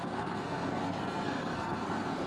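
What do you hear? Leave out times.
Road and engine noise inside a car driving on a wet road in rain.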